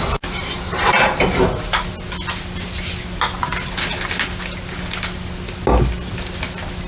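Metal ladle clinking and scraping in a small pot and against bowls while soup is ladled out, with scattered light clicks and one louder knock about five and a half seconds in.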